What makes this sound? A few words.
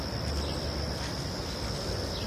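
insects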